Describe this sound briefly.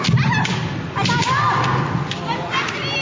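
Kendo sparring: bamboo shinai clacking together and striking the armour, with bare feet stamping on the wooden floor.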